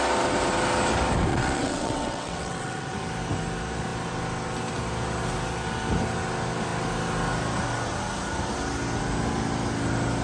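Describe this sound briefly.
Chrysler Crown M47S 265 cu in flathead six-cylinder marine inboard running steadily with the boat under way at speed, heard close through the open engine hatch, with wind on the microphone.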